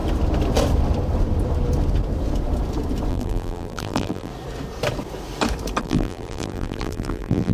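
Car cabin rumble from a chase vehicle driving, slowly getting quieter, with scattered sharp clicks and taps in the second half.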